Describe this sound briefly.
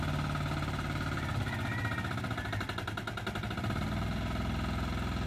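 Small engine of a pagong (turtle-type) hand tractor running steadily while the tiller is pushed through deep, soft paddy mud.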